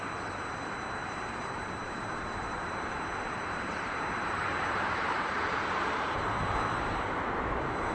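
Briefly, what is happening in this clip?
Boeing 747-400 freighter's four jet engines at takeoff power during the takeoff roll: a steady, loud rush of jet noise.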